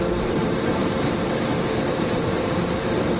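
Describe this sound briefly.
Four-hammer radial forging machine running as it forges a hot titanium bar: a steady, dense mechanical noise with a steady hum.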